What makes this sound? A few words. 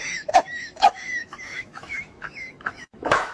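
human voice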